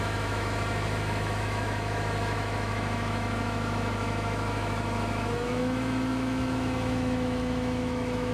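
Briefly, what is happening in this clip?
Forklift running with a steady engine and hydraulic hum while its Cascade split-arm paper-roll clamp is worked.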